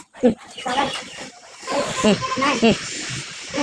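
Children's voices: short bursts of talk and calls from a group of schoolchildren, none of it clear speech.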